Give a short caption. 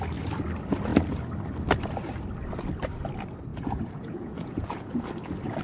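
Currach being rowed, heard faintly: water swishing around the boat with a few light knocks from the oars.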